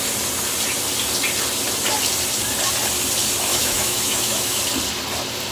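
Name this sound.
water tap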